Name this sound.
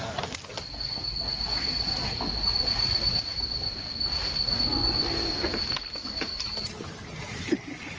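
ambient noise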